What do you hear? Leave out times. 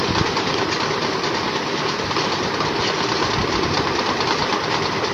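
Steady background noise, an even hiss and low rumble with no distinct events: room tone between narration.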